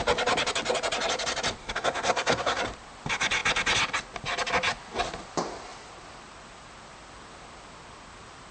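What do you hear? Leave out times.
Charcoal stick scratching and rubbing on a paper sketchbook page in quick, rapid strokes.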